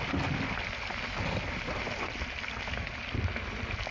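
Salted mackerel fillets frying in oil on a griddle pan: a steady sizzle with scattered small pops and crackles. One sharper click comes about a third of a second in.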